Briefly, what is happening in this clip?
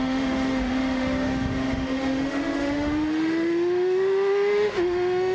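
Yamaha R6's inline-four engine running at high revs on track, its pitch sweeping slowly down and up with the throttle through the corners.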